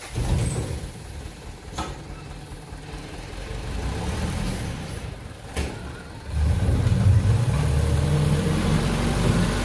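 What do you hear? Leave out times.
Dump truck's engine running.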